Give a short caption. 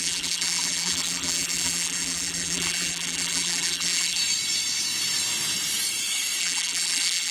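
Freight train of loaded tank cars rolling slowly past with its brakes applied, the wheels and brake shoes squealing in many steady high tones over a low rumble of wheels on rail. To the railfan it sounds as though the brakes are set on every car.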